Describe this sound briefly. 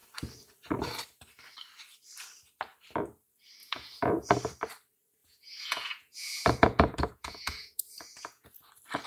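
Irregular knocks, taps and thuds of food and utensils being handled on a kitchen worktop.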